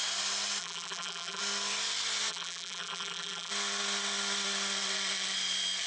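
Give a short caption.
Electric hand drill boring into a broken motorcycle brake-disc bolt, its steel bit cutting into the snapped bolt stub in the disc.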